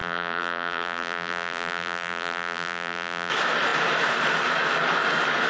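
Audience applauding, dense and steady clapping from many hands in a large hall.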